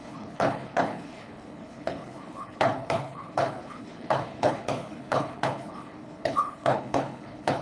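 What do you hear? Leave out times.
A pen tapping and knocking on an interactive display panel with each writing stroke.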